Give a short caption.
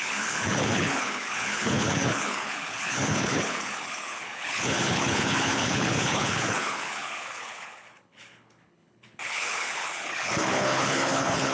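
Electric rotary hammer with a chisel bit cutting a groove into a brick wall. It runs in long bursts and stops briefly several times.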